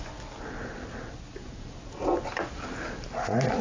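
Mostly quiet room with a few faint handling noises from hem tape and scissors, then a short louder rustle or breath shortly before the end.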